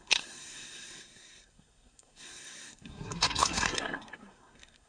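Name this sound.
scuba regulator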